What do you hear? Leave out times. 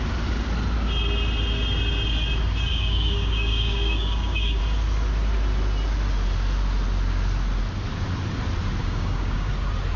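Busy city street traffic on a wet road: engines running and tyres on the wet surface.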